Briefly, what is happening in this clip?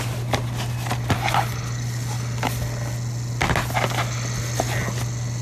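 Irregular light clicks and ticks from a Sylvania portable DVD player as it starts up and loads a disc, over a steady low hum.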